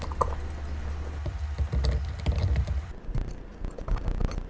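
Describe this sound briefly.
Steel dental pick scraping and clicking against a steel watch case, chipping leftover glass shards and heat-softened glue out of the crystal seat.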